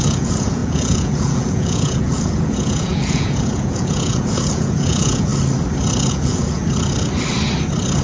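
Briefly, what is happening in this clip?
A Munchkin cat purring: a faint, steady low rumble.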